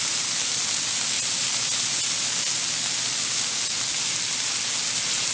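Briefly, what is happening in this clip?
Steady sizzling hiss of food frying in hot fat, unbroken and even throughout.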